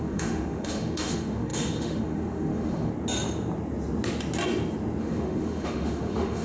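Metal spoon clinking against a stainless steel bowl and tray while scooping and spreading tomato pizza topping: a dozen or so irregular sharp clinks with a brief metallic ring, over a steady low background hum.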